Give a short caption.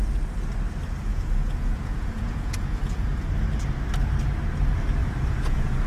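Steady low engine and road rumble of a car driving slowly, heard from inside the cabin, with a few scattered sharp clicks.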